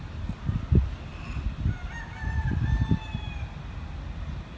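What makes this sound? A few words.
rooster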